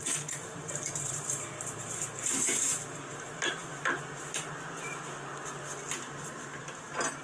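Metal fencing tools and chain clinking and clanking as they are carried and set down, in a scatter of sharp clinks with a quick cluster about two seconds in, over a steady low hum.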